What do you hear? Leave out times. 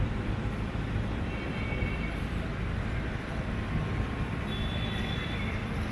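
City street traffic heard from above: a steady rumble of engines and tyres, with several short horn toots scattered through it.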